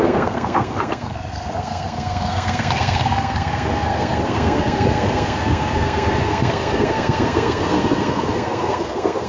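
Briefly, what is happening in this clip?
Motorcycle riding along, its engine giving a steady whine that rises slowly in pitch, over the rushing noise of the ride.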